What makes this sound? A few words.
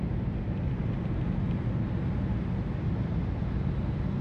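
truck engine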